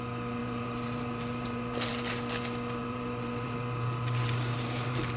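Electric deli meat slicer (Beswood 250) running with a steady motor hum while ham is sliced. Bursts of scraping and rustle come from about one and a half seconds in as the ham is pushed through the spinning blade and the slices drop onto the deli paper.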